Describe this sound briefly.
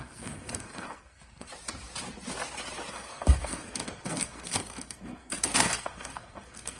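Peel-and-stick wallpaper being handled: rustling and crinkling of the vinyl sheet and its backing as it is peeled and pressed into place.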